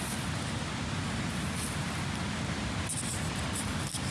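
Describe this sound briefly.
Wind buffeting the microphone, a steady low rumble, with a few brief clicks on top.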